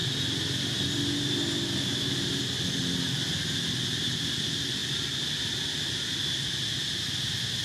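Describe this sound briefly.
Steady chorus of insects in the forest: a continuous high-pitched buzzing drone that never lets up.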